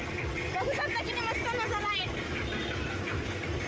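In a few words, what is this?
voices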